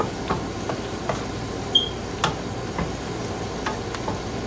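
Wooden spatula stirring beef strips in a stainless steel skillet, with irregular light knocks and scrapes of wood against the metal pan, over a steady low hiss.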